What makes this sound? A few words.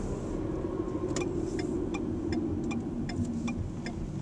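car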